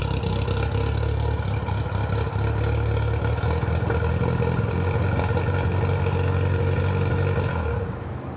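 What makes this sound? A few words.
car engine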